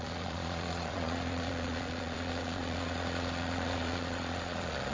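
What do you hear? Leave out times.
Kubota V2203 four-cylinder diesel engine of a Bobcat S130 skid steer running steadily.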